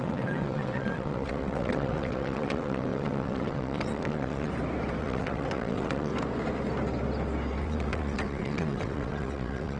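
G scale model freight cars rolling by on outdoor track: a steady rumble with scattered clicks of the wheels over the rail joints.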